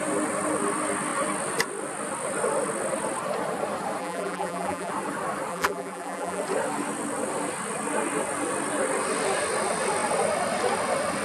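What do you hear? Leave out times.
Steady distant engine rumble.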